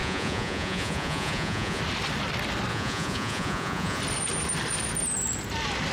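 Steady outdoor traffic noise, with a thin high squeal lasting about a second near the middle that dips in pitch as it ends.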